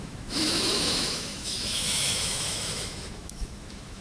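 A Quran reciter drawing a deep breath close to the microphone in two long airy pulls, taking in air before a long sung phrase of tilawah. A short click follows near the end.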